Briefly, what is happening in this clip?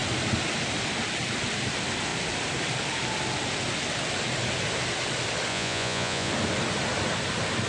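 Hail and heavy rain pelting an asphalt parking lot: a steady, dense rush of countless small impacts, with an occasional slightly louder single hit.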